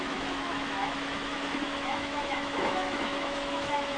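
Onboard running sound of a JR East 701 series 5500-subseries electric train under way: a steady hum of motors and wheels on rail, with a low steady tone and a higher tone that joins about halfway.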